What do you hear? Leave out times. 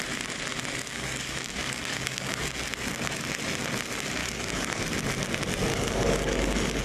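Stick-welding arc crackling and sizzling steadily as a covered electrode burns along a steel pipe joint.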